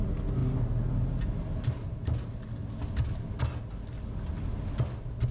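Steel cleaver chopping fried chicken on a round wooden chopping block: a run of sharp chops, about seven, spaced irregularly, starting about one and a half seconds in, over a steady low rumble.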